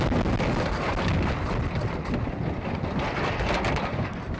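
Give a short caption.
Inverted steel roller coaster train running on its track, with the roar of its wheels and rushing wind on the mounted camera.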